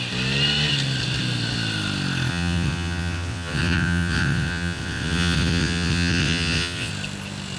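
Small dirt bike engines revving up and down repeatedly as the bikes ride around, with a couple of sharp clicks about three and a half seconds in.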